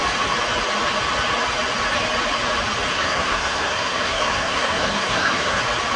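Hand-held gas torch burning with a steady hiss as its flame heats a small metal part.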